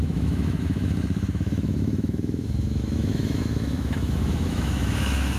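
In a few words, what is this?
motorcycle engine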